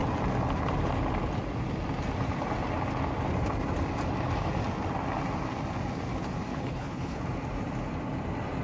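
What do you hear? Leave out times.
Car driving on a gravel road, heard from inside the cabin.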